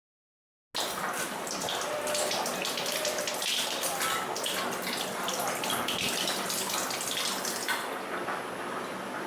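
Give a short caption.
Kitchen tap running, its stream splashing over hands rinsing a lemon and into a stainless-steel sink.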